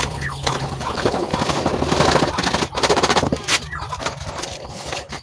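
Hand scraping and brushing debris across a concrete floor: scattered clicks and rasps, with two louder scraping strokes about one and a half and two and a half seconds in.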